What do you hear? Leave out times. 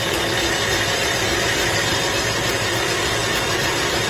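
Krups stand mixer's motor running steadily, its whisk beating boiled icing in a stainless-steel bowl.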